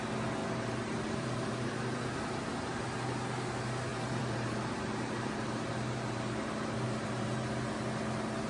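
1850 mm stretch film machine running at speed: a steady mechanical hum with a constant low drone under a broad hiss.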